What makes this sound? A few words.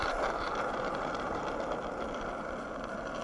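skateboard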